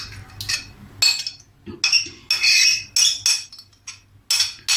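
Steel spoon clinking and scraping against a glass baking dish and a serving plate while trifle is spooned out: a run of irregular clinks and short scrapes, the sharpest about a second in.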